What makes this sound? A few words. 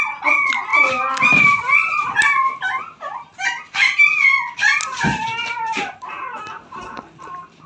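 puppy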